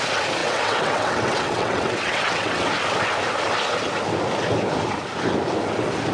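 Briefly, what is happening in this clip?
Eurocopter EC135T2 helicopter hovering low, its twin turboshaft engines, main rotor and Fenestron ducted tail rotor running loud and steady, with a thin, steady high-pitched whine over the rotor noise.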